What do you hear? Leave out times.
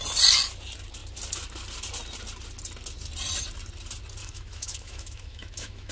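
Aluminium foil crinkling and rustling as fried rice is scooped onto it with metal tongs and folded into parcels, with clicks and scrapes of the tongs.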